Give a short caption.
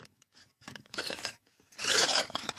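Irregular scraping and rubbing close to the microphone, in a few loud bursts: handling noise as a hand and fingers move right against the phone.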